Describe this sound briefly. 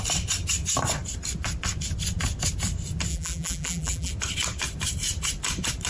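Stiff brush scrubbing weathering powder into the floor of a plastic model mineral wagon.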